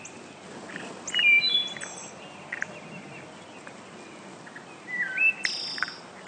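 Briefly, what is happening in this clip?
Birds chirping in three short bursts of whistled notes, over a faint steady background, with a few faint clicks between.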